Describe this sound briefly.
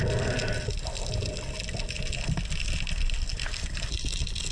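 Underwater ambience heard through a waterproof action-camera housing: a steady, muffled rush and rumble of water as a freediver swims.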